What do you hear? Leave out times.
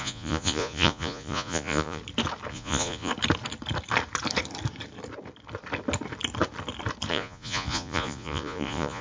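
Close-miked chewing and biting of cooked whelk meat, a dense, continuous run of wet mouth clicks.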